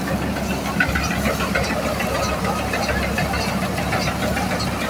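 Tractor diesel engine running steadily while pulling a Garud round baler, with a dense, even ticking rattle from the baler's machinery as it picks up straw.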